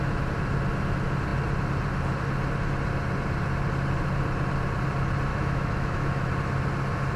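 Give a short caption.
Truck engine and road noise inside the cab at a steady highway cruise of about 90 km/h: a constant drone with a strong, steady deep hum that does not change.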